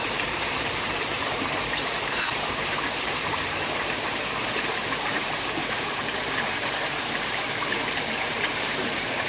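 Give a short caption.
Steady sound of running, trickling water in a koi pond, as from water pouring in and stirring the surface.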